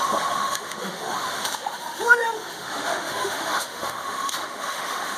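Pool water splashing from a swimmer doing front crawl, with a brief louder pitched call about two seconds in.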